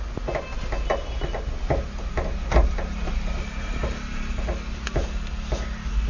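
Screwdriver driving a screw back into the metal mirror bracket in a truck's cab roof: a run of light clicks, about three a second, with one louder knock about two and a half seconds in, over a steady low hum.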